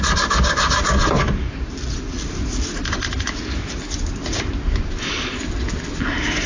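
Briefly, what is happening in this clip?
A toothbrush scrubbing small, grimy Brembo brake caliper hardware wet with white spirit, in fast repeated rasping strokes.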